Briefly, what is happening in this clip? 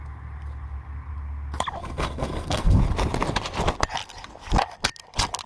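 A wild turkey tom beating its wings and flopping in dry grass right against the camera after a broadhead shot to the head.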